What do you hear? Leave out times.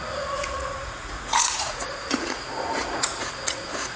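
Eating at a dinner table: scattered small clicks and clinks of dishes.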